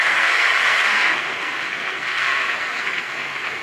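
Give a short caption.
Jackpot Magic Blender electric blender motor running under load, grinding chopped raw mango, red chillies and tomato with a little water into a smooth chutney paste.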